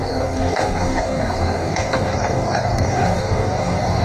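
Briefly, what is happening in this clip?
Scattered light clicks and knocks from hands working a rubber oil drain tube down through a motorcycle's frame and bodywork.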